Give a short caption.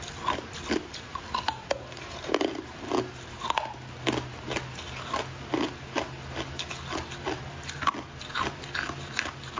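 Hard clear ice being bitten and crunched, a dense run of sharp cracks and crackles, with a low steady hum underneath.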